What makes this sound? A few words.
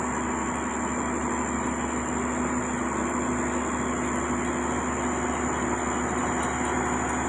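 construction machine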